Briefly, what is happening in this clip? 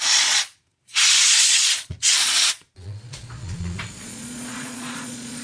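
Canned compressed-air duster fired in several short, loud blasts.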